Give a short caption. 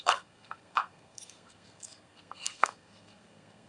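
Hands handling thin wire at a plastic battery box.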